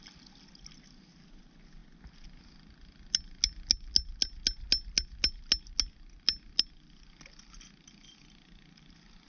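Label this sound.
oyster shells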